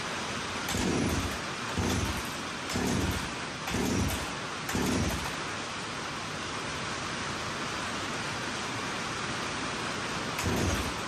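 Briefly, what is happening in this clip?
Steady rain on a tin shop roof.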